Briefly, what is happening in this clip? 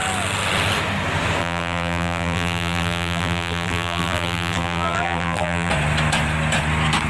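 Diesel engines of a tractor and an excavator running steadily, with people shouting over them.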